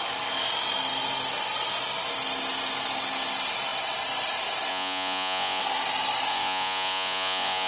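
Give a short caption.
Extreme 350X small electric RC helicopter in flight: its electric motor and coaxial rotors whine steadily, with the whine's pitch wavering up and down.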